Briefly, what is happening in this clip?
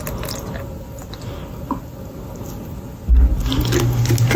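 Water poured from a plastic water bottle into a small toy potion bottle, a faint trickle with small drips.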